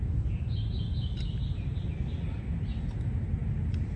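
Outdoor ambience: a steady low rumble, with a bird chirping a quick run of high notes in the first half.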